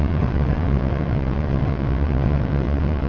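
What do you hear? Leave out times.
Horseshoe Falls at Niagara: a steady, unbroken rush of a huge volume of falling water, heaviest in the low range.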